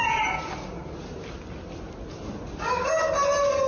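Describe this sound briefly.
Roosters crowing in turn.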